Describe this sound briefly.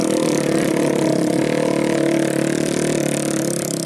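Motorcycle engine revving hard while churning through deep paddy mud, its pitch rising and falling with the throttle.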